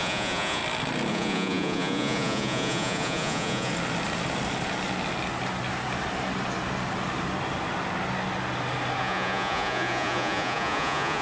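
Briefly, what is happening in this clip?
Steady road traffic running along a city street.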